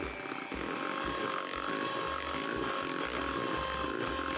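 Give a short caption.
Electric hand mixer running steadily with a motor whine, its beaters clattering in a bowl of brownie batter.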